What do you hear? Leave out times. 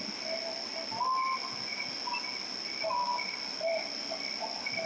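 Night insect chorus: crickets trilling steadily, a high continuous trill with a slower pulsing trill beneath it, over scattered short lower-pitched calls.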